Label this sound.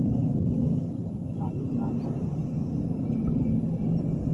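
rooster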